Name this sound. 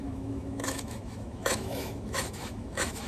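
knife chopping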